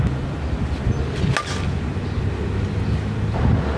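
A softball bat hitting a pitched ball once, about one and a half seconds in: a sharp crack with a brief ring. Steady wind rumble on the microphone underneath.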